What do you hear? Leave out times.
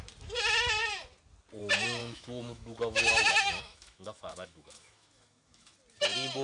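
A goat bleating.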